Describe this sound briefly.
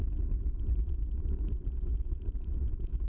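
Mountain bike riding over a gravel track: a loud, steady low rumble of wind on the microphone mixed with the tyres rolling over the gravel.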